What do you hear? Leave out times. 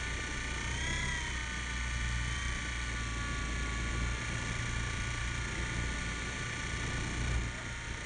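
Radio-controlled model helicopter heard from a camera mounted on the machine itself: a steady high whine from its motor and drive, the pitch wavering slightly as the rotor speed changes, over a low rumble of rotor wash on the microphone.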